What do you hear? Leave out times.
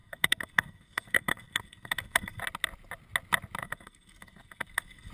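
Mountain bike rattling and clattering as it rides downhill over a rough gravel and rock trail, tyres crunching under a steady rumble.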